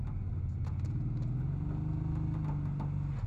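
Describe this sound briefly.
Kawasaki Teryx4 side-by-side's V-twin engine under throttle as it climbs ramps into a pickup bed, its pitch rising and falling with the throttle.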